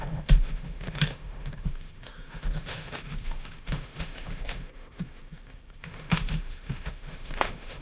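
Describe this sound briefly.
Clear plastic shrink wrap being torn and peeled off a trading-card hobby box, with faint, irregular crinkling and crackling.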